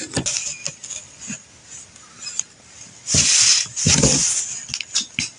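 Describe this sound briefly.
Needle and embroidery thread being drawn through cloth stretched in an embroidery hoop: scratchy rasps of thread rubbing through the fabric.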